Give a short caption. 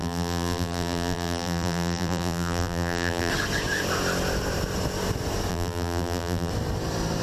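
RX-250 racing kart engine at full throttle.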